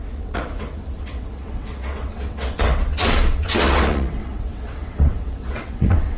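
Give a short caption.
Sheet-metal rear panel of an electric range being handled and fitted back into place: scattered clicks, knocks and metal rattles.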